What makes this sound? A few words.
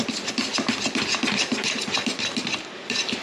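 mixing bowl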